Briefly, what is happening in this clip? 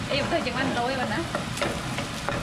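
Food sizzling in a hot pan as it is stirred, with a few sharp clinks of the utensil against the pan.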